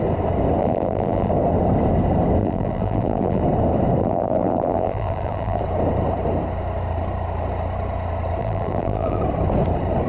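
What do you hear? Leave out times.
Triumph Tiger 800's three-cylinder engine running under way on a rough gravel track, mixed with wind and road noise.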